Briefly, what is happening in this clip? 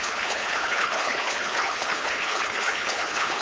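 Theatre audience applauding steadily in a sustained ovation after a male dancer's ballet solo.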